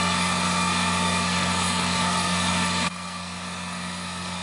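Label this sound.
impact wrench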